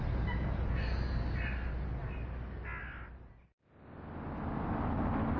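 Birds calling outdoors, a run of short repeated calls over the first three seconds against a low street hum. The sound then fades out to a moment of silence, and the hum fades back in.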